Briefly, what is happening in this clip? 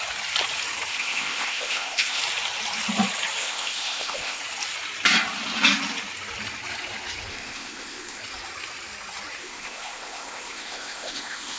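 Spring water pouring from a stone spout into a stone trough.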